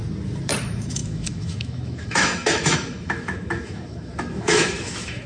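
Steel bolts, nuts and washers clinking against one another as they are handled, a handful of separate sharp metallic clinks.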